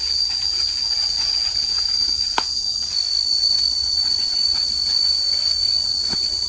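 A steady, high-pitched insect drone, with one sharp click about two and a half seconds in.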